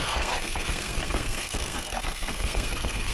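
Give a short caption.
Mondraker Raze enduro mountain bike descending a dirt forest trail at speed: tyres rolling over dirt and roots with a steady low rumble, and frequent clicks and rattles from the bike over the bumps.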